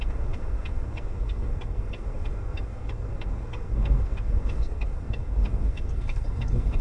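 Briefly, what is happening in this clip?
Semi-truck engine and road noise heard from inside the cab.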